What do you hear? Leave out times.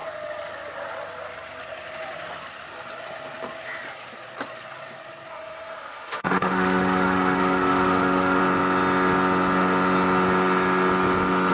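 Boat outboard motor running.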